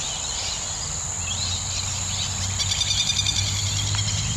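Outdoor evening ambience in an open field: a steady high hiss, a short rapid chirping trill about two and a half seconds in, and a low hum that grows louder toward the end.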